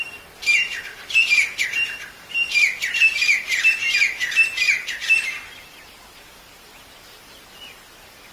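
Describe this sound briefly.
Black francolin calling.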